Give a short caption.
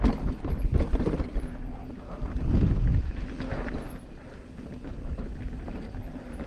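Mountain bike rolling fast down a dirt trail: tyre noise on the dirt with frequent rattles and knocks from the bike over bumps and roots, and a steady hum underneath.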